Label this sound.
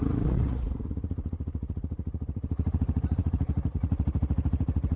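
dirt bike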